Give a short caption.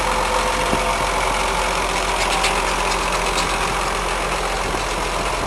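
County four-wheel-drive tractor's diesel engine running steadily under load as it pulls a multi-furrow plough through stubble. A few short thumps break in along the way.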